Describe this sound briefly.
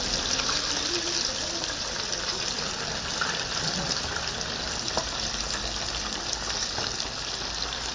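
Chicken deep-frying in a vat of hot oil.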